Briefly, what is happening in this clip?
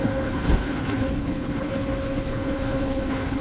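Steady hum of a running machine, holding a few even tones over a low rumble.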